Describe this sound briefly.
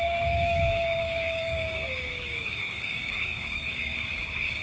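Night chorus of frogs: a steady, high-pitched trilling.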